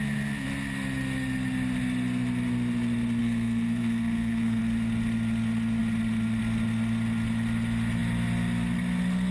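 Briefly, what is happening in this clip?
Twin-cylinder race motorcycle engine running hard at high revs, with wind rushing over the microphone.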